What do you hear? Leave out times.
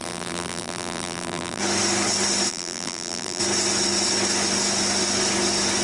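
AL-51G mini metal lathe running with the chuck spinning while a boring bar cuts inside the bore.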